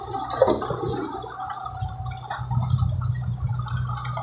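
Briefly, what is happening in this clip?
Dump truck tipping a load of soil and stones.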